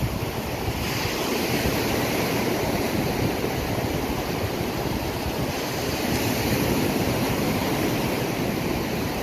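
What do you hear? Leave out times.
Surf washing onto a sandy beach, the hiss swelling and easing slowly, with wind rumbling on the microphone.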